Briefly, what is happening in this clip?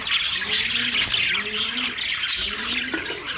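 A flock of budgerigars chattering and warbling together without a break.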